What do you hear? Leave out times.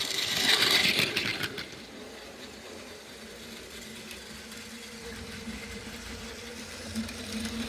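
Battery-powered Plarail toy trains running on plastic track, their small motors whirring and the cars clattering over the rail joints.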